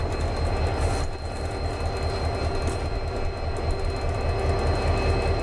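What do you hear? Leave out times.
Diesel-electric freight locomotives of the XR and BL classes passing at close range on a grain train. Their engines run with a deep, steady drone, the wheels clatter over the rails, and a steady high whine sits over it all.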